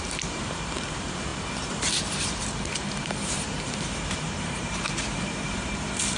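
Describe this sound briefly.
Steady low background hum with scattered light clicks and taps, the small handling noises of a hand-held bottle and phone.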